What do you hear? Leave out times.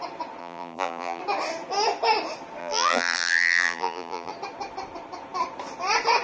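A baby laughing in repeated giggles and belly laughs, between a man's loud playful exclamations.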